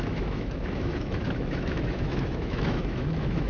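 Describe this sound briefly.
Mercedes G-Class driving along a dirt forest track, heard from inside the cabin: a steady rumble of tyres on dirt and gravel with the engine running underneath.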